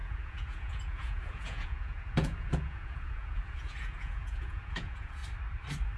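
Handling of a cardboard box with a foam insert and a plastic graded-card slab: four short knocks and taps, the loudest about two seconds in, over a steady low hum.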